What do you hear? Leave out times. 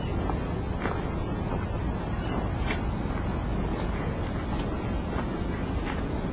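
Steady, high-pitched chorus of insects, with faint footsteps ticking at irregular intervals beneath it.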